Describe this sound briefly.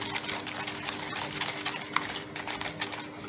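A hand swishing and squeezing shampoo water in a plastic bowl to work up a lather: faint, irregular sloshing with many small splashy ticks.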